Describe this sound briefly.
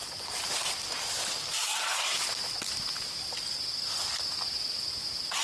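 Abaca sheath strips being pulled by hand under a manual decorticating blade.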